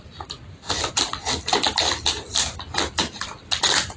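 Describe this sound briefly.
Fidget toys and their plastic packaging being handled.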